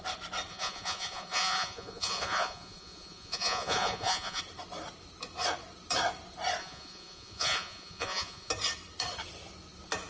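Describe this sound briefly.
A utensil stirring and scraping scrambled eggs around a frying pan: irregular scrapes and sharp taps against the pan, several close together at times. The eggs are being kept moving so they break up into scrambled eggs instead of setting into an omelet.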